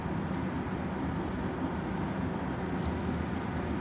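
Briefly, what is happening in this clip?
Steady road and engine noise of a moving car, heard from inside the cabin.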